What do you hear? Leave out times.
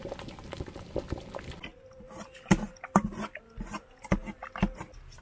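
A pot of lamb and potato abgoosht bubbling at a boil, with dense popping.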